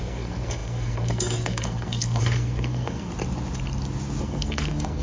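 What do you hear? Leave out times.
Close-miked chewing and mouth sounds, with scattered small clicks over a low hum.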